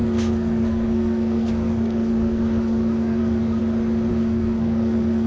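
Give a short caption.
Steady electrical hum with two constant low tones.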